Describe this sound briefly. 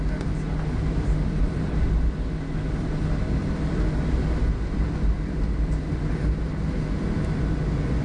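Cabin noise of a Boeing 737-700 taxiing, heard from a window seat over the wing: the CFM56-7B engines running at low taxi power as a steady hum over a low rumble.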